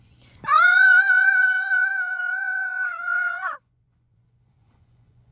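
A kitten giving one long, drawn-out meow that holds an almost level, high pitch for about three seconds. It starts about half a second in and cuts off abruptly.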